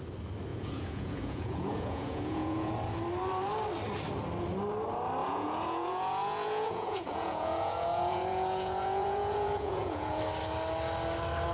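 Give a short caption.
Cammed 2006 Corvette Z06 V8 at full throttle on a quarter-mile drag pass.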